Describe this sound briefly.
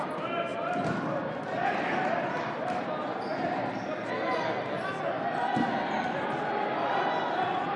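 Dodgeballs thrown and smacking off players and bouncing on a hard gym floor, under steady overlapping shouting and calls from many voices, echoing in a large hall.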